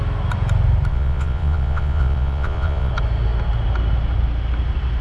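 Wind rushing over the microphone of a moving motorcycle at low speed, a heavy steady rumble with the small engine running underneath. Scattered light clicks come through every so often.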